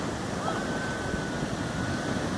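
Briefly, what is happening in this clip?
Ocean surf washing onto a sandy beach, a steady hiss of breaking waves.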